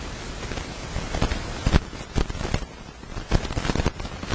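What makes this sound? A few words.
crinkling sheet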